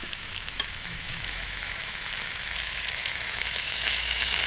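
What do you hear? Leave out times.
Buckwheat pancake batter frying in a pan on a wood stove.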